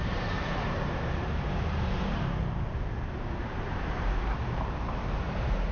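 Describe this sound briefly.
City road traffic: cars passing in a steady rumble of engine and tyre noise.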